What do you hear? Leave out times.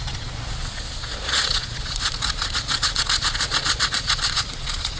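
Small twig fire crackling under a steel pot, in dense runs of quick snaps and pops.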